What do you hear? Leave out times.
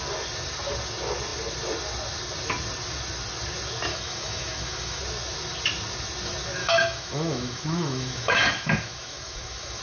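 A spoon stirring and scraping in a large metal stockpot, over a steady hiss.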